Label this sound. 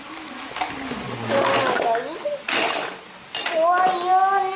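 child voice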